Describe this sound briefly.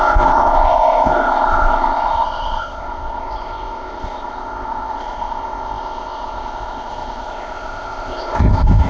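110cc two-stroke engine of a motorized bicycle running under way.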